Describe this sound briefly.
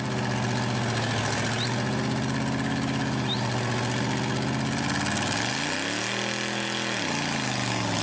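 Jeep engine revving hard as it spins its tyres in deep mud, stuck and throwing mud without getting free.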